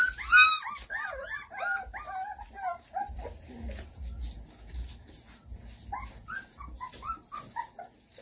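Young puppies whimpering and squeaking in a rapid string of short, high-pitched cries that rise and fall. The cries come thick for the first three seconds or so, then quieten, and a second run starts about six seconds in.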